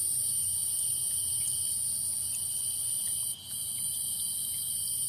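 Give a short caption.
Night insects trilling in a steady high-pitched chorus, several pitches layered at once.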